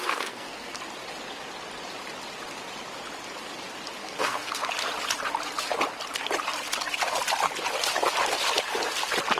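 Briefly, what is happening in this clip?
Shallow rocky stream running over stones.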